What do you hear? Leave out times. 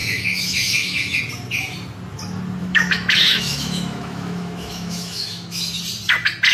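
Male quail calling its chattering contest call (ceketer).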